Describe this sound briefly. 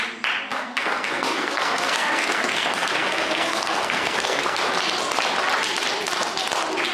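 Audience applauding, many hands clapping together.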